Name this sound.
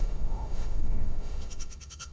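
goat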